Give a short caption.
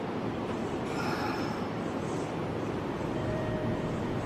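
Electric commuter trains at a station platform. A Hanshin 1000-series train runs in and slows.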